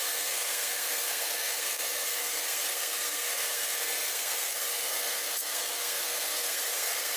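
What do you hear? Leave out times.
Handheld gas torch burning with a steady hiss as its flame heats a metal branding iron.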